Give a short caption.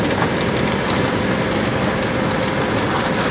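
Steady engine and road noise inside a car moving slowly along a dirt track, with light rattles and clicks.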